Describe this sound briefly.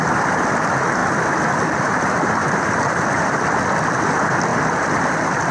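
Shallow stream water running over and between rocks.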